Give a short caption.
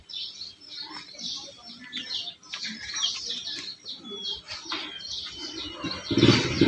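Birds chirping in short calls.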